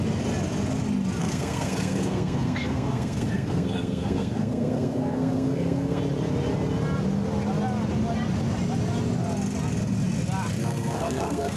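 Steady, loud traffic noise from motorcycles and other vehicles passing on a busy highway, with the voices of a crowd of people talking over it.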